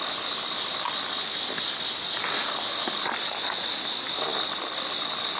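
Night insects chirring steadily, several high-pitched trills overlapping. A few short sharp clicks come about half a second in and twice around three seconds in.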